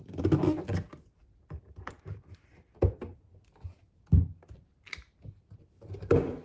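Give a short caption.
Handling of a hard plastic carrying case and a Divoom Ditoo pixel-art speaker: the case is opened and the speaker lifted out and set on a desk, with knocks, scrapes and rustling.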